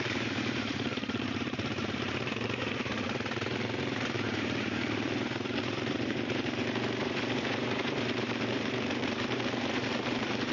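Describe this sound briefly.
Small motorcycle engine running steadily at riding speed, heard close up from on the bike.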